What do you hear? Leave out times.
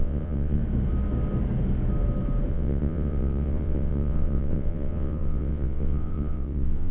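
Cat D3 bulldozer's diesel engine running under changing load, heard from inside the cab, with its engine speed rising and falling.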